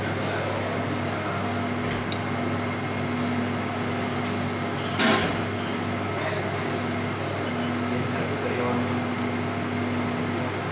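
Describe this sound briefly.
Steady machine hum of a professional kitchen's equipment.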